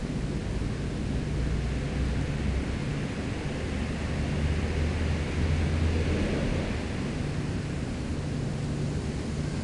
Into the Mettray prison, where children were sequestrated in the past, this is the sound of the chapel. It's not a very good sound as the bell is very enclosed into the tower, but it's important to know that it was the exact sound that children convicts were hearing.